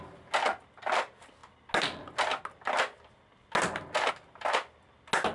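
Nerf Elite Alpha Trooper pump-action blaster being pumped and fired repeatedly: about ten sharp plastic clacks, roughly two a second, in groups of about three with short pauses between.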